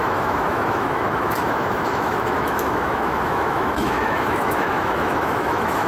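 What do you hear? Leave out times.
Steady outdoor city background noise.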